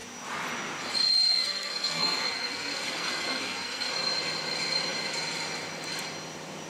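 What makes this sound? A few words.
machinery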